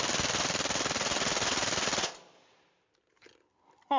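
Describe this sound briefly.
Suppressed full-auto .22 LR fire from a CMMG 22 AR upper with a KG Made Swarm titanium suppressor.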